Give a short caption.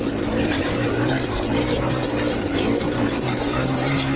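Kamax KMX 250 two-stroke dirt bike engine running steadily under way.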